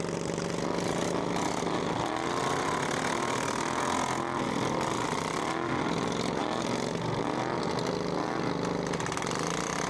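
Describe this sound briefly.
Several riding lawn mower engines running at once, the nearest with short straight exhaust stacks, their pitch rising and falling as they rev. A few sharp knocks come through the engine noise.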